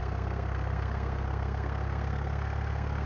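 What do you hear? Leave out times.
Heavy diesel engine of an airport fire-rescue truck running steadily.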